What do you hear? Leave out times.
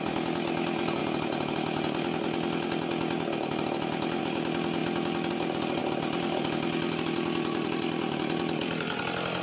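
Vintage Husqvarna two-stroke chainsaw cutting into a wooden stump.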